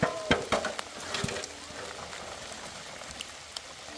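Several sharp knocks and clunks in the first second and a half: a hollow concrete block being handled and knocked against a block kerb.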